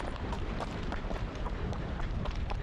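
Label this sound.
footsteps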